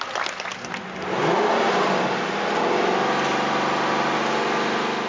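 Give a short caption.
Scattered hand clapping.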